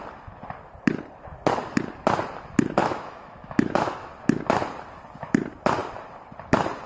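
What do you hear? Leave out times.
Celtic Fireworks "Sunset Lights" multi-shot firework firing shot after shot.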